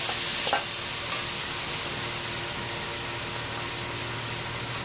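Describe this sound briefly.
Hot oil sizzling steadily in an aluminium kadai on a gas burner.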